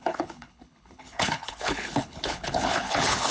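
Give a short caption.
A small cardboard advent calendar box being opened by hand.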